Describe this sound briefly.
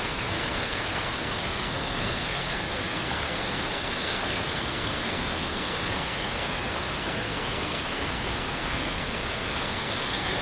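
CNC plasma torch cutting brass sheet.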